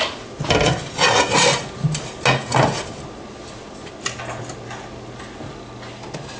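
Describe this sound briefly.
A frying pan knocking and scraping on a glass-top stove as it is moved onto the burner.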